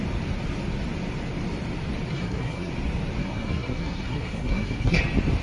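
Wind rumbling on the microphone, a steady low buffeting, with one sharp clink about four and a half seconds in.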